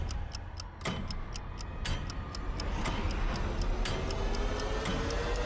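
Clock ticking at an even pace, a sharper tick about once a second with fainter ticks between, over a low steady rumble. A rising tone swells in during the second half.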